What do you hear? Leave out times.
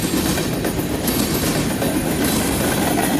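Freight train cars (tank cars and covered hoppers) rolling past at close range: a steady loud rumble of steel wheels on rail, with repeated clicks as wheelsets pass over rail joints.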